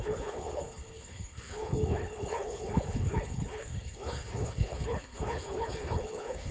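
An animal's wavering, whining cry in three long stretches, with soft knocks and rustling underneath.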